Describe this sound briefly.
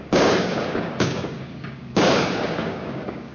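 Black Cat Two Minute Fireworks Show, a 63-shot consumer fireworks cake, firing shot after shot.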